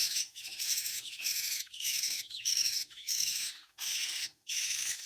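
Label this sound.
budgerigar chick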